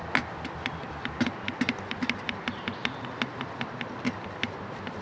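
Suction cup's pump plunger on a TreeFrog roof bike rack being pressed over and over, a rapid, uneven series of light clicks about four a second, pumping the air out so the cup seals down onto the glass roof.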